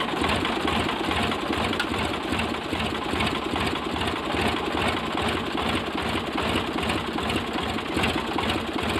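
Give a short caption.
Sonalika DI 745 tractor's diesel engine running steadily with an even, rapid beat, while the freshly repaired gearbox is tried through the gears.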